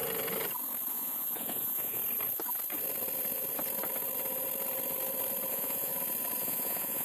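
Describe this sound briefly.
Milling machine spindle running steadily with a small centre drill in the chuck, spot-drilling a clamped metal plate, with a few light clicks.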